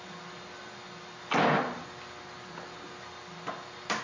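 A sharp metallic clank about one and a half seconds in that rings out briefly, then two lighter metal clicks near the end as a hand works the lathe's tailstock lever, over a steady low hum.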